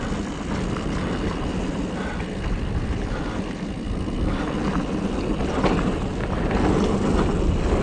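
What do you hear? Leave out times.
Mountain bike rolling fast down a dirt and gravel trail: wind rushing over the microphone, tyres on loose dirt, and the bike clattering with sharp knocks over bumps.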